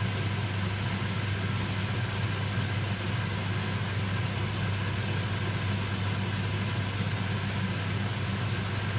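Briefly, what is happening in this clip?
Steady low motor hum with a constant airy rushing noise over it, unchanging throughout.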